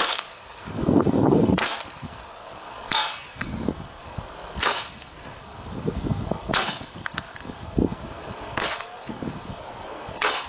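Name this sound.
rifle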